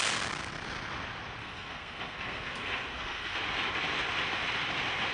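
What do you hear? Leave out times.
Demolition implosion of a steel-framed boiler structure.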